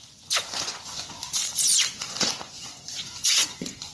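Paper pages of a notebook rustling and scraping as a kitten rolls and paws on them: four short rustles, the longest and loudest about two seconds in.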